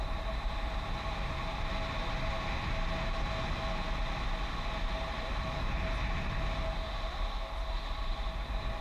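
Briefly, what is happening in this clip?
Wind rushing over the camera's microphone during a tandem paraglider flight, a steady rumble, with a steady high-pitched tone running through it.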